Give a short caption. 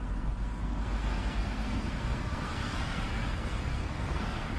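Steady city street traffic: cars and buses running past in a continuous low rumble.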